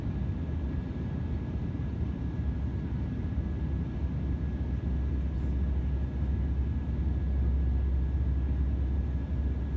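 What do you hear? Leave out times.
Steady in-flight cabin noise of an Embraer E195 heard from a window seat beside the wing-mounted GE CF34 turbofan: an even, low rumble of engine and airflow, with a thin, steady whistle above it.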